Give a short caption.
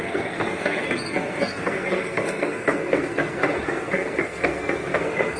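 Electric sugarcane crushing machine running steadily with a loud, fast, continuous mechanical clatter.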